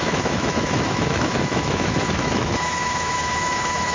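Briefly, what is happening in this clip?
Helicopter running steadily, heard from on board: a constant rush of rotor and engine noise with a steady high whine.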